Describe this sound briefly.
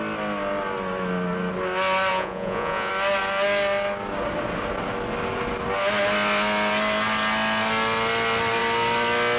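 Race-prepared Honda Civic's K24A2 four-cylinder engine heard from inside the cabin, working hard on track. Its pitch climbs under acceleration.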